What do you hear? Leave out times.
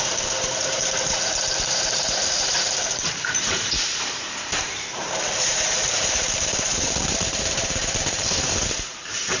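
Automatic chain-link fence weaving machine running: a steady hiss of wire being formed into a spiral.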